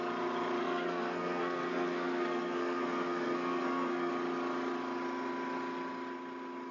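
Rainman watermaker pressure unit (high-pressure pump) running steadily while its pressure knob is slowly turned up, building pressure toward the green operating band on the gauge. The sound eases slightly in the second half.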